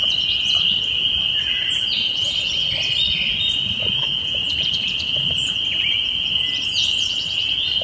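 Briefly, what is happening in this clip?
A frog chorus: many frogs calling together as one steady, high-pitched trilling drone.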